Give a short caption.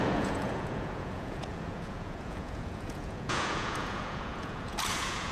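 Honour guard drill: about nine sharp, irregular strikes from stamping boots and rifle drill, each ringing out with a long echo in a large marble hall.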